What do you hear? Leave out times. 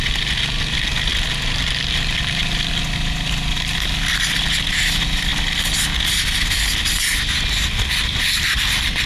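Motorcycle engine running at road speed, heard from the bike itself, under steady wind rush over the microphone.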